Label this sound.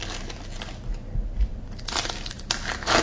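card pack wrapper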